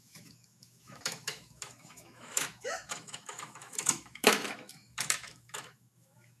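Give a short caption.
Scattered clicks and knocks of a plastic fish-track toy being handled, its pieces tapping against the plastic.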